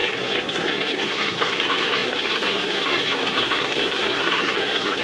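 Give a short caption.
Menbosha, shrimp-filled bread toast, deep-frying in hot oil: a steady crackling sizzle.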